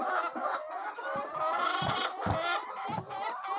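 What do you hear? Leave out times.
A flock of laying hens clucking and calling over one another without a break, with scattered knocks and clicks throughout.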